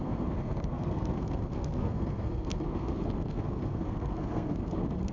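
Wind buffeting an onboard camera on the Silver Star, a B&M steel hypercoaster, with the train rumbling along the track at speed. The rush is loud and steady, broken by scattered sharp ticks.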